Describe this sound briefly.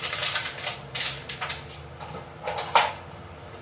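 Irregular small clicks and knocks of kitchen items being handled.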